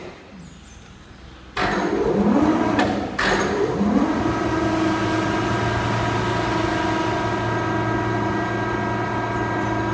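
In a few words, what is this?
crane hoist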